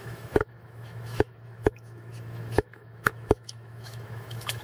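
A puppy chewing and smacking on a piece of hot dog: sharp, irregular wet clicks, about seven in five seconds, over a steady low hum.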